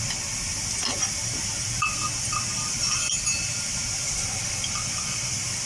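Mustard seeds crackling in hot sesame oil in a stainless steel kadai during tempering. A few sharp pops come about a second apart, some with a small metallic ring from the steel pan, over a faint steady sizzle of the oil.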